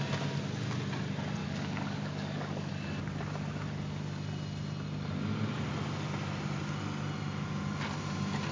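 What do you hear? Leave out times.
Heavy diesel engine of earth-moving machinery running steadily under load.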